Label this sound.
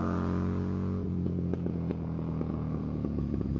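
motorcycle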